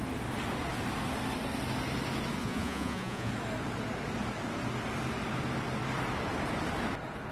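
Engine of a biogas-fuelled (CNG) RATP city bus running as the bus pulls past and drives away, over street traffic noise. The sound drops off abruptly shortly before the end, leaving quieter street noise.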